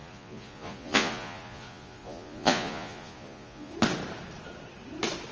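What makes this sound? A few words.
rope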